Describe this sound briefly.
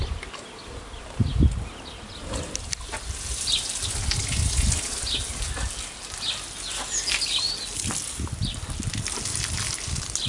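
Water running and splashing in two longer stretches, with scattered light knocks and clinks.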